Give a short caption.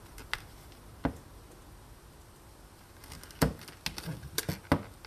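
Plastic egg cooker parts knocking and clicking against each other and the wooden table as the lid is lifted off and the base is handled and turned over. A run of separate knocks.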